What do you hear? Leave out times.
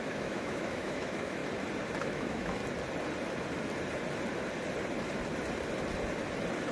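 Steady rain falling in a downpour, an even hiss.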